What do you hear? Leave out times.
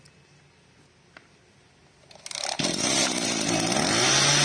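Hitachi 21 cc brush-cutter's two-stroke engine running and being revved.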